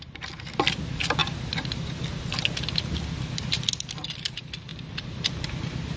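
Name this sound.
hacksaw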